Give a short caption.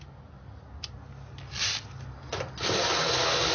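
Cordless drill driving bolts to fit caster wheels to a steel tool cabinet. It runs in two long stretches.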